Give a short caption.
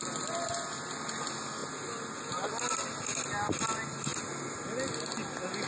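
Distant voices calling out across an open field.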